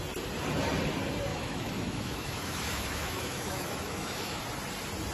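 Industrial baking tray washing machine running, giving a steady rushing hiss.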